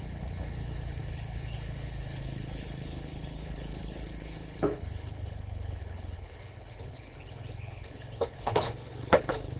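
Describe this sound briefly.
Insects, likely crickets, making a steady high-pitched drone.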